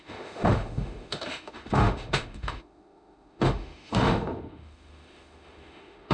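Hammer blows on a screwdriver used as a drift, knocking a stubborn pivot pin out of an old Gasboy gas pump's handle arm held in a bench vise. The strikes come singly and in pairs, with short pauses between them.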